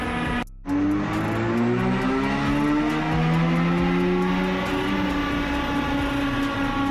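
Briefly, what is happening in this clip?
Mazda RX-8's 13B two-rotor rotary engine revving up under load on a chassis dyno during a power run.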